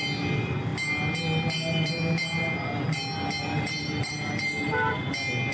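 Temple bells rung rapidly and steadily for aarti, about four strikes a second, with a sustained metallic ringing.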